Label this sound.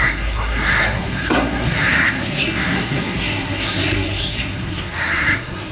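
crow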